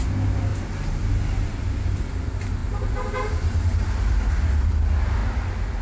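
A door being opened: a click about two and a half seconds in, then a short squeak from its hinges as it swings, over a steady low rumble.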